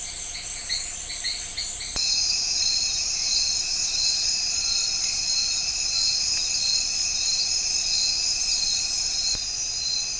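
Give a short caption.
Chorus of forest insects, crickets and the like, calling in a rhythmic pulse over a continuous high buzz.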